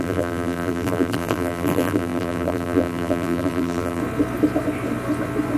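Water bubbling and trickling in a running aquarium, a steady patter of small bubbly blips over a constant hum.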